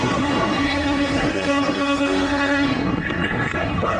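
A horn sounding one steady low note, cutting off about three seconds in, then voices shouting.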